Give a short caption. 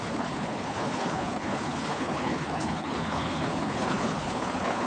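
Steady road traffic noise of a busy city street, an even hum of passing vehicles.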